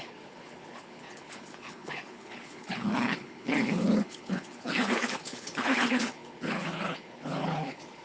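Yorkshire terrier growling in a string of short bouts while play-fighting a plush toy, a single growl near the start and then a rapid run of louder ones from about two and a half seconds in.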